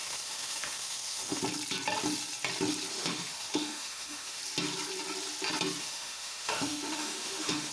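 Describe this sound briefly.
Sliced onions sizzling in hot oil in a metal pot, nearly golden, with a perforated steel skimmer stirring and scraping against the pot in many short, quick strokes.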